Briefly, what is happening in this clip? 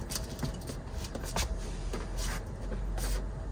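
Black plastic trash bag crinkling and rustling in scattered short crackles, with a couple of sharper clicks, as it is pushed into a car door's rubber weather strip. A steady low rumble runs underneath.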